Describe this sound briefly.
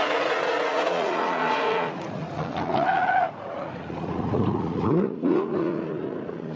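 Drift cars sliding in tyre smoke: engines revving up and down hard while the tyres squeal and skid.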